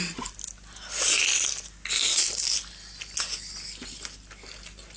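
Close-up eating sounds of buffalo momo and fried chicken lollipop being bitten and chewed, with two louder wet, noisy bursts about one and two seconds in and a few small clicks after.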